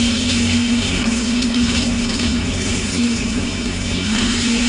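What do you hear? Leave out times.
Sausage patties sizzling on a hot flat-top griddle, with high wavering squeals a few times as they are pressed under a steel smasher and parchment paper.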